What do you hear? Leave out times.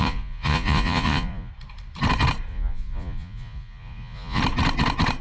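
DDM4 V7 MWS gas blowback airsoft rifle firing in several short strings of rapid shots, each shot a sharp crack as the bolt cycles.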